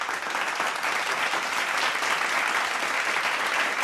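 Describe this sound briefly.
An audience applauding.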